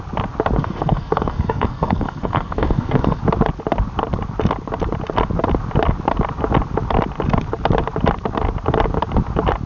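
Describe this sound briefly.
A runner's footfalls on a dirt forest trail in a quick, steady rhythm, heard through a camera carried in the hand, which jolts with each stride.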